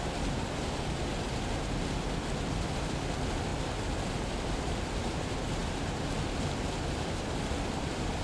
Kolín, Czechia, dam and train
14 August 2017, 22:00